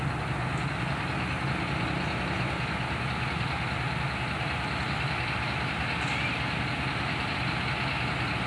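Pakistan Railways ZCU-20 (GE U20C) diesel-electric locomotive idling at a standstill: a steady low engine hum that does not change.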